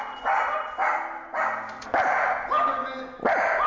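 A dog barking in a loud, close run of about six sharp barks, roughly one every half second.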